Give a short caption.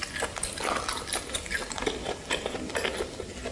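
Close-miked mouth sounds of biting and chewing steamed snake meat, with many sharp small clicks and crackles.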